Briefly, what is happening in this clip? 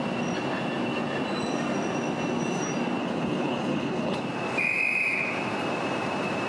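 Passenger train of heritage coaches rolling slowly alongside the platform, a rumble of wheels on rail with a steady high-pitched squeal held over it for most of the time.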